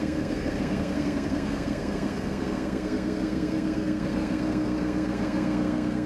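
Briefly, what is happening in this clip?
Sport motorcycle engine running at low town speed, its pitch rising and falling with the throttle.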